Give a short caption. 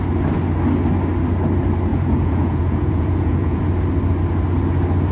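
Irish Rail Class 2800 diesel railcar running at steady speed, heard from inside: a constant low drone and rumble that holds even throughout.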